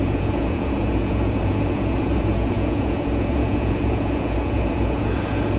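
Steady low hum with an even hiss over it: the constant background noise of a room with a machine running.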